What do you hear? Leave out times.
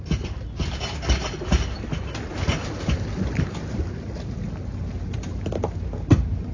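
Pickup truck engine running at low speed while backing the boat trailer down the ramp, with scattered sharp clicks and knocks.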